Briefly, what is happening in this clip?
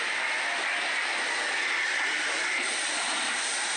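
Steady rushing hiss of water spraying from a fire hose onto smouldering debris, with indistinct voices faintly beneath.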